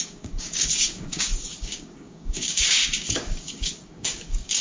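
Chef's knife blade scraping butter across a sheet of aluminium foil, the foil crinkling under each stroke. Irregular strokes, with longer scrapes about three seconds in and near the end.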